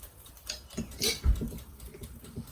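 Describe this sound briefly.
Kitchen handling noises from cookware and utensils.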